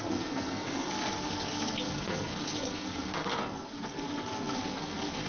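Frappe dough strips deep-frying in very hot oil: a steady, busy sizzle with scattered crackles. A few sharp clicks come near the middle.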